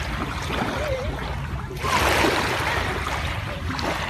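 Small waves lapping and washing onto a gravelly shore, swelling louder about two seconds in.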